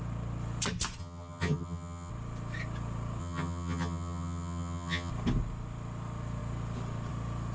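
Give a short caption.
Nail gun firing into wood, driving nails through a glued cedar drawer front into the drawer box.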